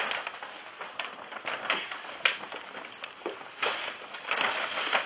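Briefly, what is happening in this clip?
Stiff kraft-paper bag rustling and crackling as it is shaken open and handled, with bundles of joss paper pushed into it. The rustles come in irregular bursts.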